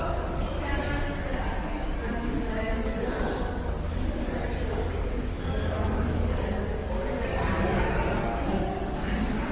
TV tower, floor - empty space
TV tower berlin, empty room 1st floor, temporary artspace, preparations for a press conference.